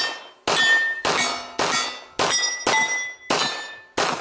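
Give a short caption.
Rapid handgun fire at steel targets.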